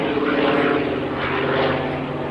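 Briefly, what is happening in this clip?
Hawker Fury ISS's Bristol Centaurus 18-cylinder sleeve-valve radial engine and propeller as the fighter flies overhead.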